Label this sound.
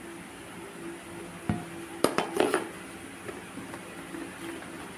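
kitchen utensils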